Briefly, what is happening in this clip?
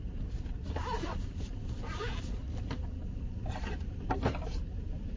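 Small seasoning bottles and their caps clinking and tapping as they are handled, shaken over a metal tin and put down. There are scattered light clicks.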